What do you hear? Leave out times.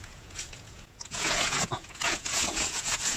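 Plastic wrap and tape being torn and peeled off a parcel padded with bubble wrap.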